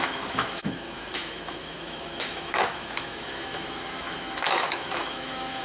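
Ice cubes being popped out of a flexible ice mold and set down: an irregular scatter of clicks and clinks, the loudest cluster about four and a half seconds in.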